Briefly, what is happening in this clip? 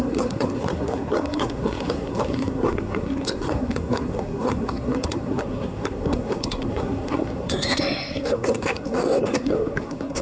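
Close-miked eating by hand: chewing and biting into curried prawns and rice.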